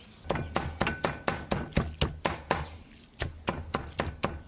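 A knife rapidly chopping raw pork shoulder meat on a cutting board, mincing it for meatballs: quick even strikes about five a second, with a brief pause a little past halfway before the chopping resumes.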